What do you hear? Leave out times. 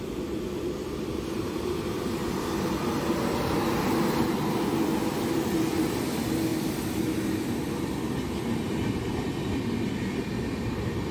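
Passenger train of LHB coaches running through a station at speed.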